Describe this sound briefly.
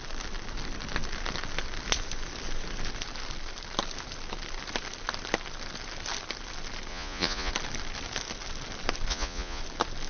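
Steady rain falling and pattering, with many sharp individual drop hits throughout.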